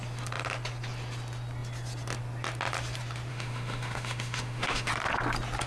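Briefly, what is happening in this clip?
Pages of a hardcover picture book being handled and turned.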